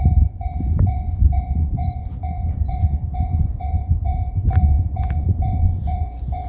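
Japanese level-crossing warning bell ringing steadily, a single pitched tone struck about twice a second, signalling an approaching train. A low rumble runs underneath, and a hiss builds near the end.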